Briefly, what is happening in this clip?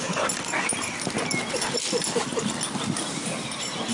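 A Doberman and a Staffordshire bull terrier play-fighting.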